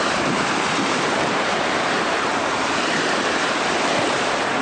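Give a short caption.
Small waves washing onto a sandy beach, a steady hiss of surf that swells and eases gently.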